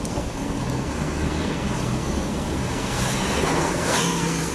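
Car driving on a road, its engine hum and tyre and road noise heard from inside the cabin, with a brighter rush of passing traffic about three seconds in.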